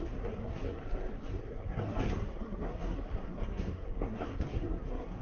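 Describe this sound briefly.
Konan Railway 7000-series electric car (ex-Tokyu 7000) heard from on board while running: a steady rumble with irregular clacks of the wheels over rail joints.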